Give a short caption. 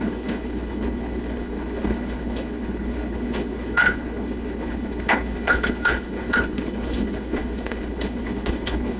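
A metal spoon clinking against a saucepan and a glass baking dish as tomato sauce is spooned over layered eggplant slices, in scattered, irregular sharp taps over a steady low hum.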